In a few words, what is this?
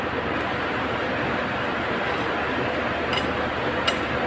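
spoon on bowl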